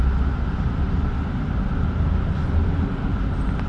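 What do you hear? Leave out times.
Inside a city bus: the steady low rumble of the bus and the traffic around it.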